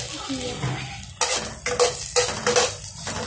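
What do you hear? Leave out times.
Steel ladle stirring chopped okra in a frying pan, scraping and knocking against the pan.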